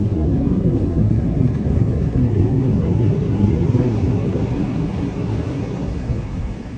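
Surf breaking and foaming water washing up the beach around the feet: a loud, low rumbling rush that eases off a little toward the end.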